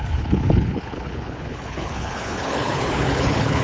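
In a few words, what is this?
SUV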